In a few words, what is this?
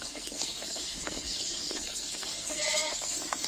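sheep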